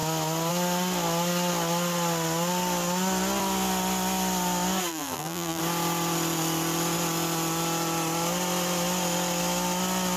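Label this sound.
chainsaw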